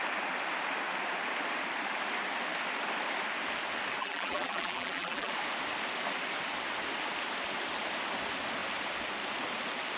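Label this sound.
stream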